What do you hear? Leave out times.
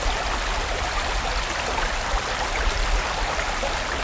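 Mountain stream running steadily, a continuous rush of water with a low rumble underneath.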